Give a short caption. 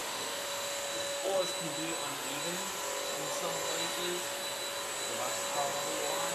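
Bissell CrossWave wet-dry mop vac running steadily over a tile floor, its motor giving a constant whine over the rush of suction, with a couple of brief knocks.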